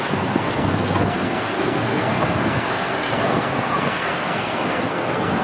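Busy street traffic heard from an open electric sightseeing cart on the move: a steady rush of cars and motorbikes with some wind on the microphone.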